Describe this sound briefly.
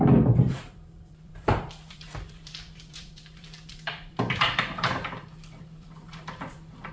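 Decor items being set down and shifted on a bookshelf: a few separate knocks and thunks.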